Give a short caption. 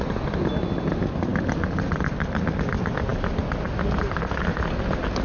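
Street sounds.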